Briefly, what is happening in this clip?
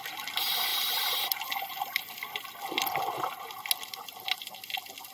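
Scuba diver breathing through a regulator underwater.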